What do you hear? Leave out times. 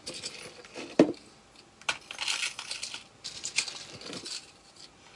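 Plastic packaging crinkling and rustling in irregular bursts as jewelry is unpacked and handled.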